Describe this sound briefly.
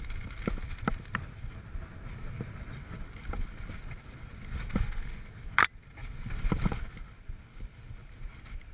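Mountain bike riding fast down a dirt trail, heard from a camera on the bike: wind on the microphone and steady tyre rumble, with frequent clicks and rattles from the bike.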